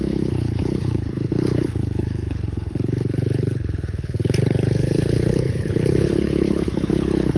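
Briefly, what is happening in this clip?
Pit bike engine running hard while being ridden, the revs rising and falling several times as the throttle is opened and eased off.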